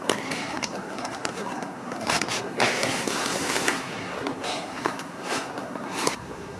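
Handling noises from a foam model-plane fuselage and its wiring being worked by hand: irregular clicks, rustles and short scrapes as parts are pressed into place and the airframe is turned over.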